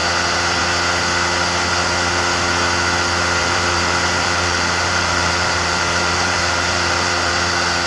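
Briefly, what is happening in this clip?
Engine and pusher propeller of an amphibious microlight trike running steadily in flight, a constant drone with no change in speed.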